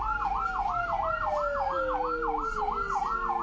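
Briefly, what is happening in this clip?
Ambulance siren sounding two tones at once.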